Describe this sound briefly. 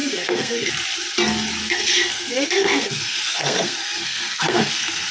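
Chopped tomatoes and green chillies sizzling in hot oil with fried onions and garlic in a steel pot, stirred with a metal spoon that scrapes and clinks against the pot again and again.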